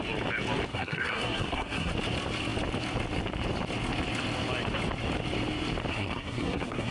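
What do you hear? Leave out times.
A party boat's engine running steadily while the anchor line is hauled in at the bow winch.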